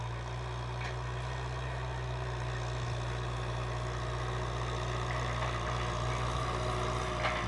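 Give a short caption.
Kubota M6040 SU tractor's four-cylinder diesel engine running steadily under load while it pulls a disc plough through dry soil, growing louder as it approaches.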